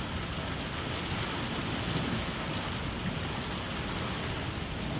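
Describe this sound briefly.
Thunderstorm: a steady heavy downpour of rain with nonstop rolling thunder underneath.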